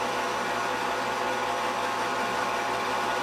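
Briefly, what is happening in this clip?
Steady mechanical whir with hiss, unchanging throughout, typical of a film projector running while silent home-movie film is transferred.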